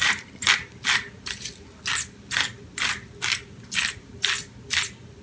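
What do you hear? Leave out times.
Hand-turned salt grinder cracking Himalayan salt.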